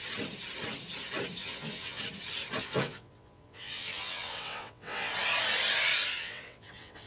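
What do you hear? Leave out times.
Charcoal rubbing and scribbling on paper: a long stretch of scratchy rubbing.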